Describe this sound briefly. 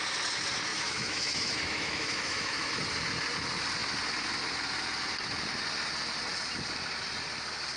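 Diesel engine of a trailerless Tata truck tractor unit running as the truck pulls away and drives off, growing fainter as it moves away.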